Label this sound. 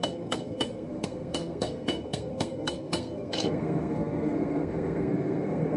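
hammer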